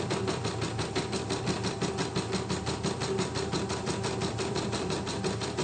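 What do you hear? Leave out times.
CNY E900 embroidery machine, covers off, stitching a test design: the needle mechanism runs at a rapid, even rhythm. Its freshly oiled mechanism is stitching smoothly, without skipped stitches.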